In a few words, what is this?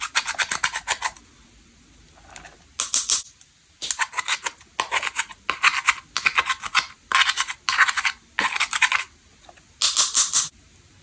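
slime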